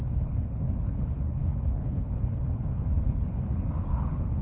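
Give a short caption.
Inside a Shinkansen bullet-train car while it runs along the line: a steady low rumble of running noise.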